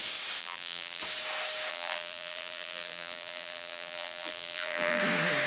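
A small hand-held electric air device, like a mini vacuum or blower, held against a man's cheek. It runs with a loud rushing hiss, a steady whine, and a high whistle that wavers as it moves over the skin. The whistle stops a little before five seconds in.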